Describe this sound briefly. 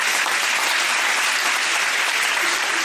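Applause.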